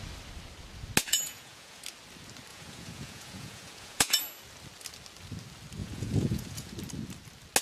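Three shots from a Smith & Wesson K model .22 revolver with a 6-inch barrel, about three seconds apart, each a sharp crack with a short ringing tail.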